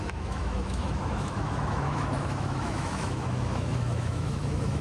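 A motor vehicle's engine running close by, a steady low hum under continuous road noise.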